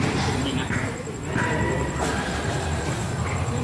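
A basketball bouncing on concrete: three sharp bounces in the first second and a half, each coming a little sooner than the last, then it dies away.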